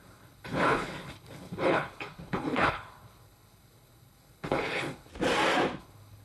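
Cardboard and plastic packaging being handled and slid across a tabletop: two clusters of short rubbing scrapes, with one sharp knock in the first cluster.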